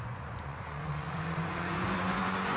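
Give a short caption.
A vehicle speeding past.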